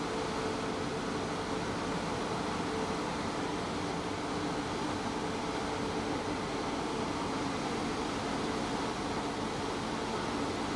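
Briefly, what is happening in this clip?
Risense CF 350 rollover car wash running its cycle over a van: a steady, even machine whir with a low hum from its motors, brushes and blowers.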